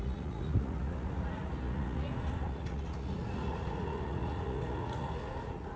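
Steady roadside traffic noise with background voices, and a single sharp knock about half a second in.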